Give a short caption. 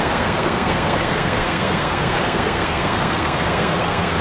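Rocky mountain waterfall: water pouring over rocks in a steady, unbroken rush.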